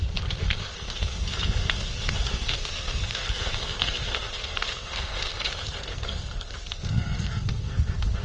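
Bicycle ridden along a dirt forest trail: a steady crackle of small clicks and rattles from the tyres and bike, under wind rumble on the microphone that eases about half a second in and comes back strongly near the end.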